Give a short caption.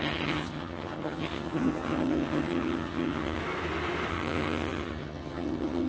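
John Deere 325G compact track loader's diesel engine running steadily as the machine drives across gravel with its bucket raised.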